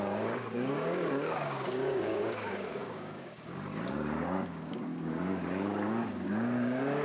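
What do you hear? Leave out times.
Off-road 4x4 buggy's engine revving up and down over and over under hard throttle as it claws up a loose dirt slope with its wheels spinning.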